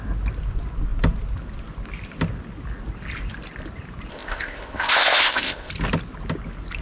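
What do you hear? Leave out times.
Water splashing around a bass boat in short bursts.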